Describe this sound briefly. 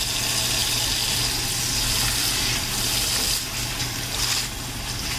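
Kitchen tap running in a steady stream into a stainless steel bowl of shredded cabbage in a steel sink, with hands turning the wet cabbage over. A steady low hum runs underneath.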